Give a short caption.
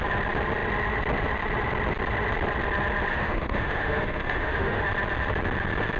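Radio-controlled car driving over rough asphalt, heard loud and close from a camera mounted on its body: a continuous rumble and rattle from the tyres and chassis with a steady motor whine under it.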